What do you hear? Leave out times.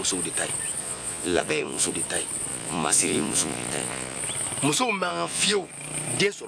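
Insects chirring steadily at a high pitch, under a man talking in short phrases.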